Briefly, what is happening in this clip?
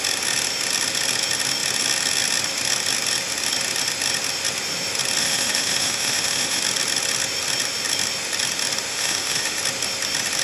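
Opened Seagate Medalist 8630 hard drive with its head actuator arm seeking rapidly back and forth, a fast unbroken chatter of clicks over the steady high whine of the spinning platters. The seeking comes from heavy simultaneous writes to many parts of the disk.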